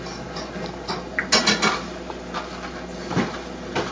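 Hard plastic lure packages being handled and rummaged over a cardboard box: scattered light clicks and rattles, with a quick cluster of sharper clicks about one and a half seconds in.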